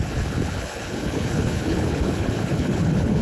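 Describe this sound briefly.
Steady rain falling.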